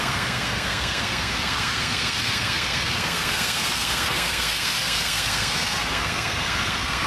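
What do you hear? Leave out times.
Steady hiss of city traffic on wet, snowy streets, with a low rumble underneath.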